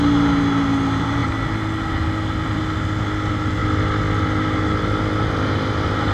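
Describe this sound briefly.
Motorcycle engine running while the bike is ridden.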